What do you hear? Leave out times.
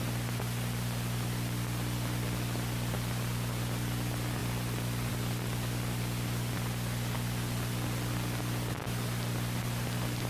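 Steady hiss with a low electrical hum, the background noise of an old analog film or video transfer.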